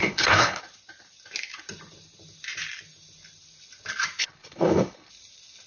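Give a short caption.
Kitchen handling sounds: eggs cracked on the rim of a plastic mixing bowl and plastic cups and containers set down on a stone countertop, heard as scattered clicks and knocks.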